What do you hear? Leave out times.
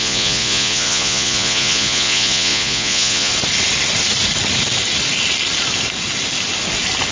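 Thinly sliced beef brisket sizzling steadily on a hot grill pan, a dense even hiss.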